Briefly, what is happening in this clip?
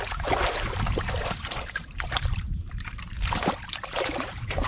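Hands groping through shallow muddy water, sloshing and splashing in irregular bursts as the mud is worked.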